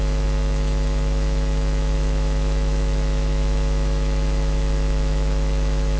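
Steady electrical mains hum with a faint hiss beneath it, unchanging throughout.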